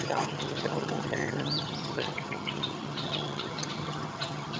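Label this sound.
turkey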